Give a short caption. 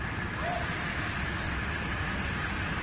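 Steady rush of churning water in an indoor swimming pool, the whirlpool's bubbling and swimmers' wash.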